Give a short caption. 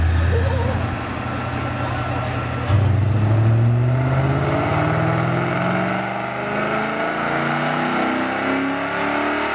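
1994 Lincoln Mark VIII's 4.6-litre DOHC V8 making a full-load pull on a chassis dyno.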